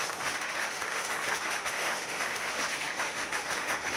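Audience in a hall applauding: many hands clapping at once, a dense steady patter.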